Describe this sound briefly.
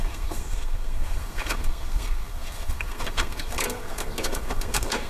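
Handling noise.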